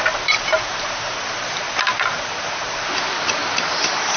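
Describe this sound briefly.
A machete chopping and splitting green bamboo.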